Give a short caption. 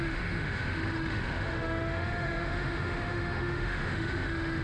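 2012 Kawasaki ZX-6R inline-four sport bike engine running through an M4 Tech 1 aftermarket exhaust while being ridden, with wind rushing over the microphone. The engine note sinks slowly as the bike eases off.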